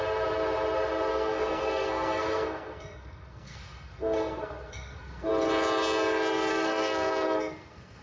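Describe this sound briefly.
Norfolk Southern diesel locomotive's air horn sounding the grade-crossing signal, long, long, short, long, the fourth blast the loudest.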